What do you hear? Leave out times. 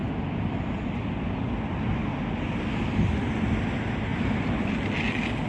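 Steady outdoor background noise of road traffic, with wind rumbling on the microphone.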